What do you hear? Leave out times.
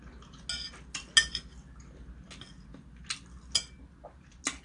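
Metal chopsticks clicking and scraping against ceramic bowls and plates, with some chewing.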